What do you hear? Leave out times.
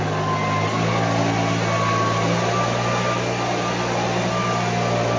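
An engine running steadily.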